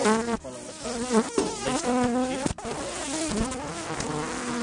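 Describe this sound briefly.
Honeybees buzzing right at the microphone, a loud droning hum that wavers in pitch as they circle and dart, with a few brief breaks: defensive bees attacking at close range.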